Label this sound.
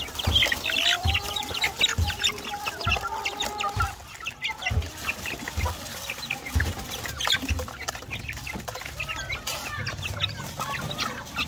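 chicken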